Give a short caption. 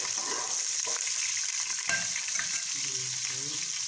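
Chopped garlic sizzling as it sautés in hot oil in an aluminium pot.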